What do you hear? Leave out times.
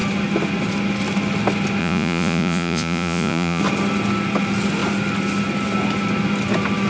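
Steady cabin hum inside a parked airliner waiting to depart, with a strong low drone and a few faint clicks.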